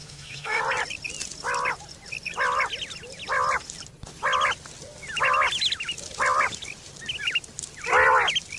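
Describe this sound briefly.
Quail calling.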